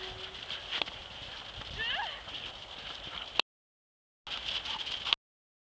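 Two short, high, wavering calls about two seconds apart over a steady hiss, the first falling in pitch. The sound then cuts out to dead silence twice.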